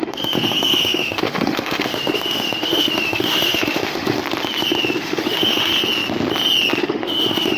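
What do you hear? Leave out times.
Fireworks going off close by: a dense, continuous run of crackles and bangs. Short high falling whistles repeat throughout.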